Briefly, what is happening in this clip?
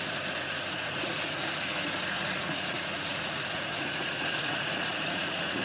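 Homemade mini corn sheller running steadily, its belt driven by a converted water-pump electric motor.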